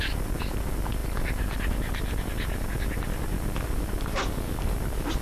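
A dog panting, with scattered light clicks and one sharper click about four seconds in, over a steady low hum.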